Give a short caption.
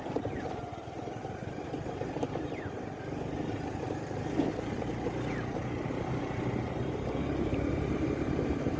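A vehicle engine running steadily, with a constant low hum.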